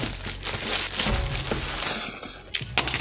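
Plastic mailer bag crinkling and rustling as a cardboard box is pulled out of it, in irregular scrapes and crackles with a short lull about two and a half seconds in.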